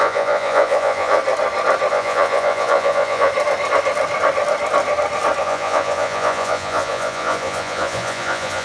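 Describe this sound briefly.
Model 4-6-2 steam locomotive pulling 22 passenger cars.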